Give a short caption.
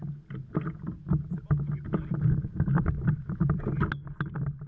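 Water slapping and knocking against a plastic kayak hull, giving rapid, irregular knocks over a steady low rumble.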